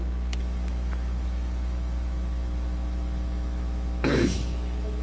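A man clears his throat once, briefly, about four seconds in, over a steady low electrical hum.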